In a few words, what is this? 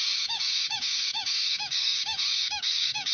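parrot chick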